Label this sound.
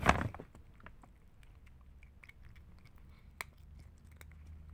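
plastic bag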